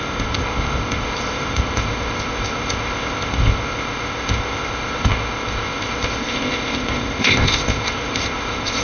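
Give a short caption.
DUODUO Lego-compatible plastic bricks clicking and snapping together as small pieces are fitted by hand, with soft handling rustle in between. The clicks come singly and irregularly.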